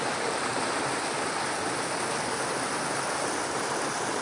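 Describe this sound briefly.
A shallow, rocky stream running over stones in small cascades: a steady rush of water.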